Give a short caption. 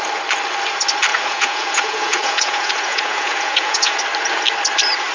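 Ultrasonic dental scaler running with a steady high hiss and a faint steady tone, while metal tips click irregularly against a small dog's teeth, scaling off tartar.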